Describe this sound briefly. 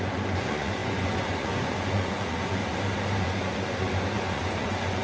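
Ghee simmering in a steel karahi over a gas burner: a steady hiss under a constant low mechanical hum.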